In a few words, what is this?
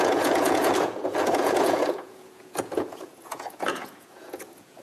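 sewing machine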